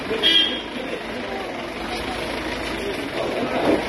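A short vehicle horn toot about half a second in, over a crowd of people talking and calling out and a vehicle engine running.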